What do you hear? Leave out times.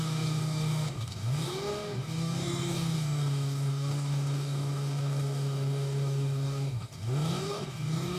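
Lamborghini Gallardo GT3 race car's V10 idling loudly. It is blipped about half a dozen times in short throttle revs that rise and drop straight back to idle.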